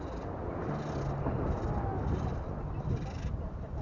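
Radio-controlled rock crawler's electric motor and shaft drivetrain whirring in about four short bursts of throttle as it climbs a boulder, over a steady low rumble.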